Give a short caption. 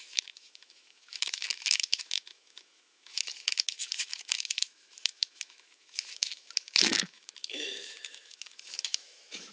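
Thin plastic Shopkins blind bag crinkling and tearing in the hands in several bursts.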